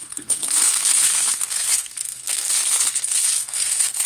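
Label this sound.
plastic bag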